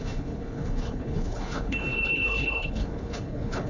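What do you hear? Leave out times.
A Prague tram heard from the driver's cab while it runs: a steady low rumble of wheels on rail, with an electric motor whine that rises and falls in pitch as it speeds up and slows down.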